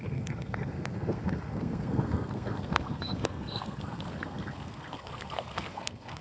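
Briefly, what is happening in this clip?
Water rushing and splashing along the hull of a moving Hobie kayak, a steady wash broken by frequent sharp splashy ticks close to the microphone.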